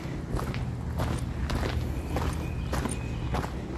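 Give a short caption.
Footsteps of people walking on a dirt and gravel trail, crunching at a walking pace, over a low rumble of wind or handling on the microphone.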